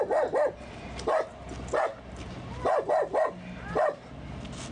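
A dog barking repeatedly: about a dozen loud, short barks in uneven bursts, four in quick succession at the start, then spaced out with a few close pairs.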